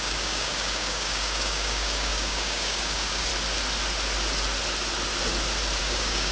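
Heavy rain pouring steadily, a dense even hiss, over a steady low rumble.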